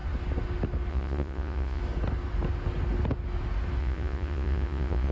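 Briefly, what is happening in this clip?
A car driving, heard from inside the cabin.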